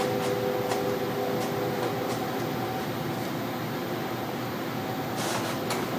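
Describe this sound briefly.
Steady machine hum with a few scattered faint clicks.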